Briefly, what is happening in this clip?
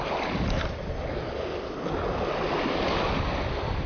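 Small waves washing up and breaking on a sandy beach at the water's edge, with wind buffeting the microphone.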